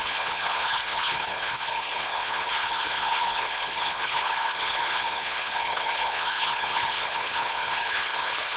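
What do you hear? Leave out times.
Electric 220 V diamond-chain concrete saw running steadily as it cuts wet through a concrete post: a continuous whine with a grinding hiss.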